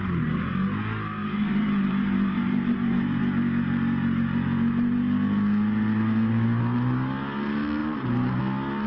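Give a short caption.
Ducati 1199 Panigale's Superquadro V-twin engine being ridden hard on track, heard from on the bike.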